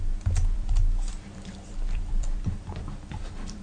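Computer keyboard keys being pressed in an irregular run of soft clicks and taps while a line of code is entered.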